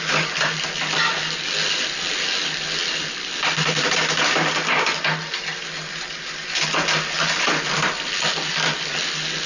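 Road bike drivetrain turned by hand: the chain runs over a new 52-tooth narrow-wide single chainring and an 11–32 cassette while the rear derailleur shifts up and down the gears. There are four bursts of rapid clicking and rattling. This is a test of the 1x conversion's chain line, in which the chain should stay on.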